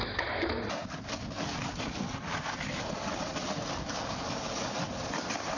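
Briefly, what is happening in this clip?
Skateboard wheels rolling on concrete, with knocks of the board being popped and landed.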